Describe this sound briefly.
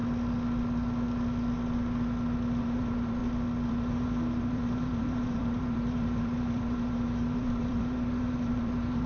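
Steady background hum with one constant low tone and fainter higher tones, unchanging and with no separate events.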